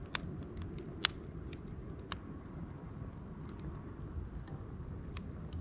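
Wood campfire crackling in a steel fire grill: scattered sharp pops at irregular intervals, the loudest a little over a second in, over a steady low rumble.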